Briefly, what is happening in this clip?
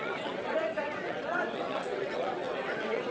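A crowd of people talking at once: overlapping, indistinct chatter with no single voice standing out.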